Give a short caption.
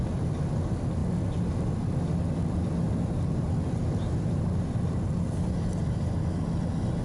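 Steady in-cabin noise of a car driving at speed: an even, low rumble of engine and tyres on the road.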